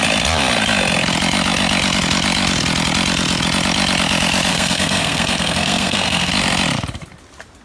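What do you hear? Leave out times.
Two-stroke chainsaw cutting through felled tree trunks, its engine pitch rising and falling under load.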